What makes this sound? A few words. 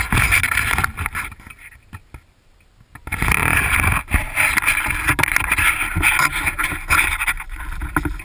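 snowmobile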